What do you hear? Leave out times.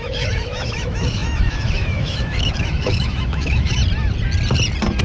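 Many birds calling at once, a constant chatter of short, overlapping chirping calls over a low rumble.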